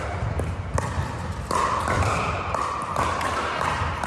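Pickleball paddles striking the hard plastic ball and the ball bouncing on an indoor court: a string of sharp, irregular pops and clacks, several a second, in a large echoing hall.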